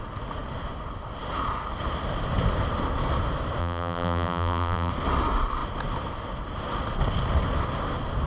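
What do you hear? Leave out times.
Wind rushing over the microphone of a camera moving fast down a snowy ski run, a continuous rumbling rush that swells and eases unevenly, mixed with the scrape of sliding over packed snow.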